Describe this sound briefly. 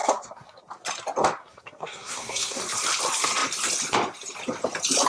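Water running from a kitchen tap into a sink in several spells, coming and going, with clinks and knocks of utensils and dishes in between.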